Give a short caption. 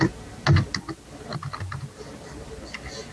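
Typing on a computer keyboard.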